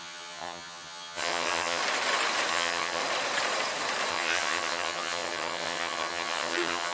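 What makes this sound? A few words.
rain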